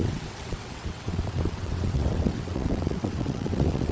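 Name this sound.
handling noise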